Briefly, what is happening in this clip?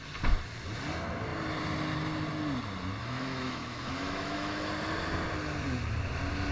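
Sea-Doo personal watercraft engine running at speed over ocean swells, its pitch rising and falling with the throttle.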